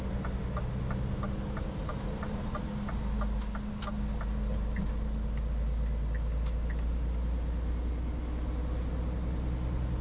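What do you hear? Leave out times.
Scania S450 truck's 13-litre straight-six diesel running steadily at a cruising speed of about 82 km/h: a constant low drone with road noise, heard from the driver's seat.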